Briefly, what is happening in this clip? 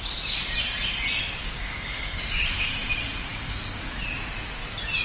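Outdoor ambience of several birds chirping and trilling over a faint steady background hiss.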